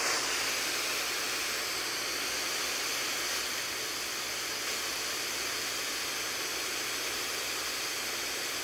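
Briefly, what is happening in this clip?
Steady static hiss from a Sangean weather radio's speaker, with no voice coming through: the weather station's signal is too weak to be received cleanly.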